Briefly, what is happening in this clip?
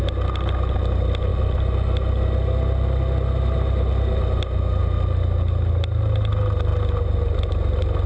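An off-road vehicle's engine runs under a heavy, loud low rumble as it is driven along a trail, its revs rising and falling.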